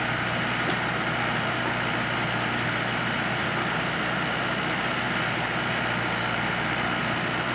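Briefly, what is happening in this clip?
Mahindra 475 tractor's diesel engine running at a steady speed, powering the hydraulics of a tractor-mounted backhoe as it digs.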